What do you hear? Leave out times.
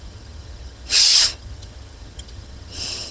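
A person breathing close to the microphone: several soft breaths.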